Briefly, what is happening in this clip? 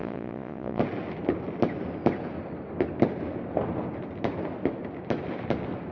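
Fireworks and firecrackers going off all around.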